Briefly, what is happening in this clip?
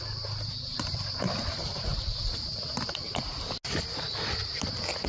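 Steady high-pitched insect drone, with about a dozen sharp clicks and snaps scattered over it.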